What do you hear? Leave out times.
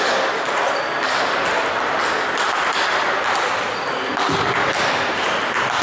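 Table tennis balls clicking off paddles and tables from several games at once: an irregular run of sharp taps over background noise from the hall.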